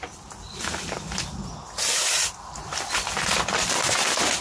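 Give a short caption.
Paper sugar sack being gripped, tipped and shifted, crinkling and rustling.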